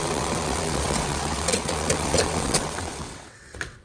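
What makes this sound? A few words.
air conditioner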